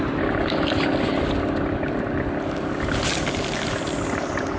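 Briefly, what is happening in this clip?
Steady low hum over an even background noise, with a few faint light clicks.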